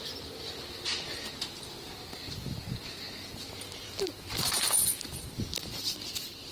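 Handling noise from a phone carried while walking: fabric rubbing against the microphone, with a few soft bumps partway through and a burst of sharp clicks and knocks from about four to five seconds in.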